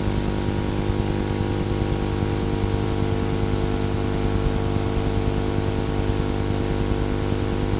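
Loud steady electrical hum with tape hiss, from a VHS transfer, cutting in abruptly just after the start; a few of the higher tones in the hum drop out near the end.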